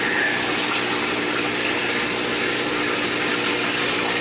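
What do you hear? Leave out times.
Steady rush of water splashing and flowing in a goldfish tank, over a steady electric pump hum.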